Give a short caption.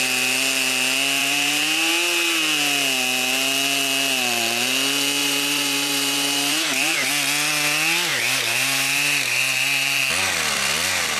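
Stihl 088 Magnum, a 120cc two-stroke chainsaw, running at full throttle through a log.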